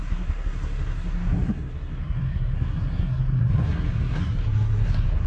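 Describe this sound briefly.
Toyota LandCruiser Troopy engine idling steadily, with metallic clanks and rattles of a steel farm gate being handled.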